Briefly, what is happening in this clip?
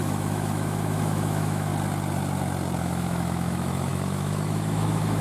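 Powertrac Euro 45 Plus tractor's diesel engine running steadily under load while it drives an 8-foot rotavator through soil.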